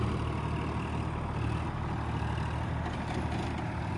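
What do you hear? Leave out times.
Sonalika tractor's diesel engine running steadily under load, driving a rear-mounted rotary tiller that churns through the soil.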